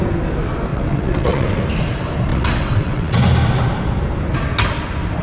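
Four scattered knocks and thuds of gym equipment in a large hall, the loudest a heavy thud a little past halfway.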